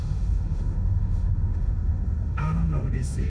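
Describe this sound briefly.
Steady low rumble of a car driving, heard from inside the cabin, with a few brief snatches of voice now and then.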